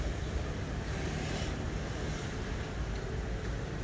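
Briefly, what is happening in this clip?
Road traffic: a steady low rumble of cars.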